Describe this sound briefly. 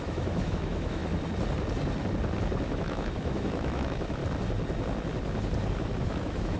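Military utility helicopter hovering low overhead, its rotor and engine noise running steadily throughout.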